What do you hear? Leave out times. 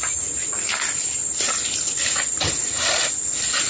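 Rustling footsteps in undergrowth and handling noises, with a few sharp knocks, over a steady high-pitched insect drone.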